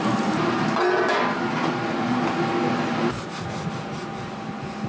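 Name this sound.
kitchen equipment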